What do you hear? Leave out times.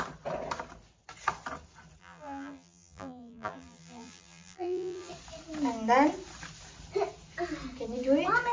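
A young child talking and vocalising in short, high-pitched phrases, with scattered clicks and rustling as artificial Christmas tree parts are handled.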